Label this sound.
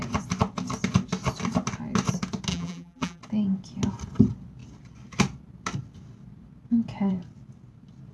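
playing cards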